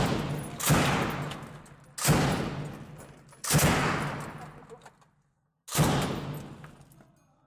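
PK-type belt-fed machine gun fired from a sandbagged position: five loud reports at uneven intervals, each with a long echoing tail that dies away before the next.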